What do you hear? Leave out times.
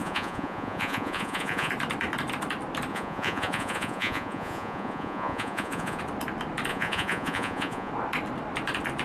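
Continuous typing on a Ducky Zero 2108S mechanical keyboard with clicky Cherry MX Blue switches: a rapid, irregular, noisy clatter of key clicks.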